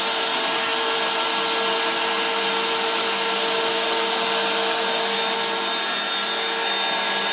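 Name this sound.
CNC router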